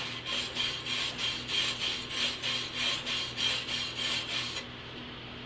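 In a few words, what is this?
wire brush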